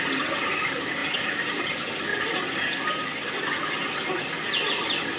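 Steady rush of running water, with a bird's rapid falling chirps about four and a half seconds in.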